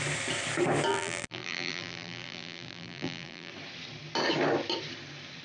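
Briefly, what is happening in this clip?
Chicken pieces in masala sizzling in a metal pot while being stirred, with the spoon knocking and scraping against the pot several times.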